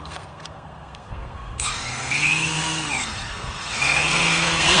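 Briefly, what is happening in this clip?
Electric motors of an H-frame quadcopter spinning up for takeoff after a few light clicks.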